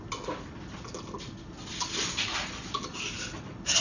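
A person drinking sparkling water from a glass jar: faint gulps and swallowing, with a louder short sound near the end as the jar comes away from the mouth.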